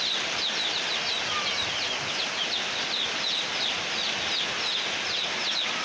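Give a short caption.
Heavy rain falling steadily.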